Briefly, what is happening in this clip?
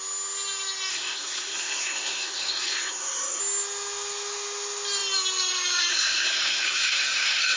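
A flexible-shaft rotary tool whines at high speed as it carves into wood, its pitch wavering under load.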